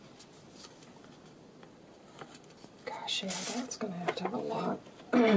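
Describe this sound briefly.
Paper and card being cut and handled on a sliding paper trimmer: a few short scraping and rubbing strokes spread out with quiet gaps between, and card rustling as it is slid into a paper pocket.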